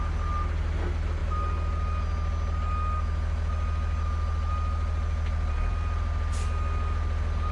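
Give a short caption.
Heavy diesel tow trucks running steadily under load.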